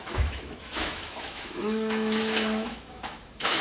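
A girl's voice holding a short steady hum for about a second near the middle, with a soft low thump shortly after the start.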